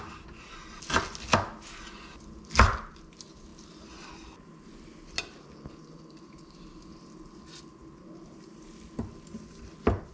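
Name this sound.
knife cutting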